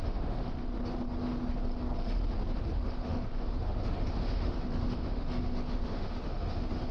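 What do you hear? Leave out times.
Inside a Rokko Liner automated people-mover car running along its guideway: a steady rumble of rubber tyres with a constant hum.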